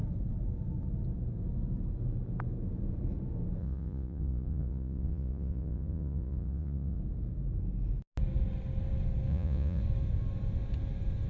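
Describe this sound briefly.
Steady low rumble of a moving car's engine and tyres heard from inside the cabin, with a faint steady whine.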